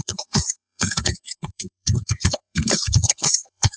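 Typing on a computer keyboard: a run of quick, irregular keystroke clicks with short pauses between groups of keys.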